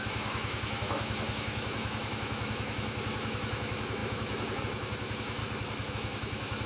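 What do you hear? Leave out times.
Large band sawmill running steadily while sawing Albasia (sengon) boards: a continuous machine drone with a fast, even low pulse and a constant high whine.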